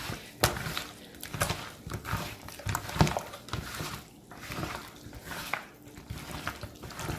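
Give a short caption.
Gloved hands squishing and kneading raw chicken wings in a wet marinade of egg, soy sauce, flour and cornstarch.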